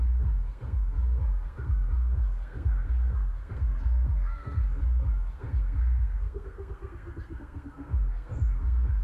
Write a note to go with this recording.
place revisited, it's disappointing, a sound system somewhere nearby is occupying the place, along with the hum of hundreds of people BBQing... (Sony PCM D50, DPA4060)